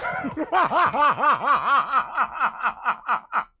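A person laughing: a long run of rapid "ha-ha-ha" bursts, about four or five a second, that slowly fade and cut off just before the end.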